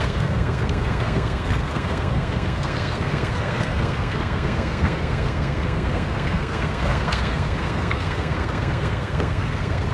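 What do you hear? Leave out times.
Steady wind noise buffeting the microphone, heavy and low, over the wash of sea water against rocks.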